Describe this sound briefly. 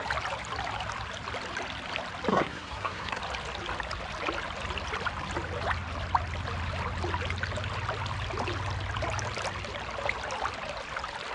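Water of the Dunajec river rushing steadily, a dense splashing hiss.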